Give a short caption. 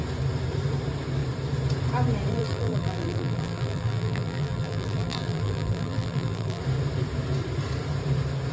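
Kitchen chimney (range hood) fan running with a steady low hum, over the fainter sizzle of bread rolls deep-frying in hot mustard oil.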